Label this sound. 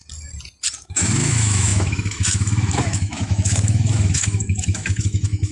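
motorcycle engine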